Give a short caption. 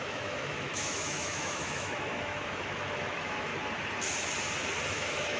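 WAP-4 electric locomotive hauling a passenger train as it departs and passes close by: a steady rumble of wheels and running gear with a continuous hiss.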